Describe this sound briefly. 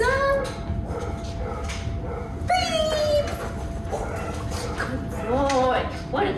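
A dog giving short yips and whines during play, mixed with a woman's high-pitched excited praise, in three short flurries.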